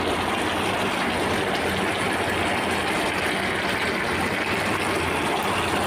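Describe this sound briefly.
Zarda (sweet saffron-yellow rice) cooking in its sugar syrup in a pan on the stove, giving a steady soft hiss with faint crackles.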